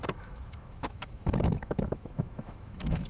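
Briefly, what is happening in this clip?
Hand work on metal parts: scattered clicks, knocks and scraping as a part is handled and fitted at the top of the windshield frame.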